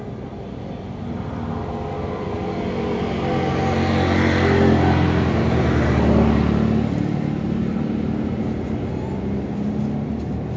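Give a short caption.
Two motor vehicles pass along the road one after the other, each building up and fading away.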